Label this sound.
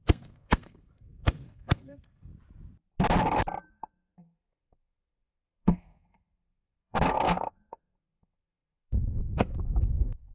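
shotgun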